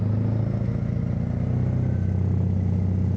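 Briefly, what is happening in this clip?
Scania 143's V8 diesel engine running, heard at the exhaust tailpipe, its pitch rising and falling several times as it is revved and let drop back.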